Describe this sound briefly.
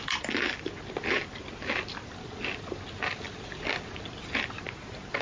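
Close-up crunching and chewing of tortilla chips loaded with creamy spinach dip: a run of short crisp crunches.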